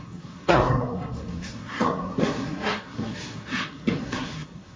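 Boots stepping across bare steel floor framing in a sheet-metal-walled body: a heavy clank about a second in, then a quick run of lighter metal clanks and knocks, one with a brief ringing tone.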